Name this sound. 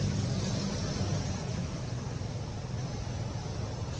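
vehicle engine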